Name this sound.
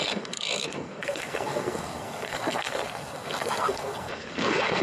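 fly reel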